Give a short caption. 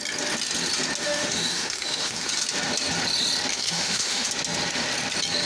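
Continuous dense metallic clatter of freshly made hex nuts pouring from a nut-making machine's chute into a metal tray, over the steady running of the factory's machinery.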